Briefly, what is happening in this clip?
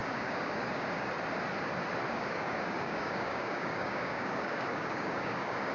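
Steady rushing of a mountain river running over a stony bed.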